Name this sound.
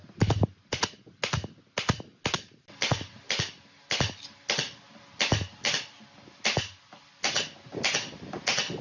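knocking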